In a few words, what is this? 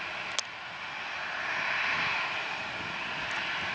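jet engine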